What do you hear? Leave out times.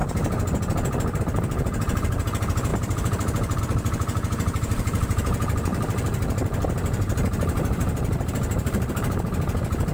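Outrigger motorboat's engine running steadily while the boat is under way.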